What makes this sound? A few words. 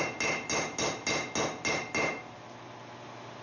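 hammer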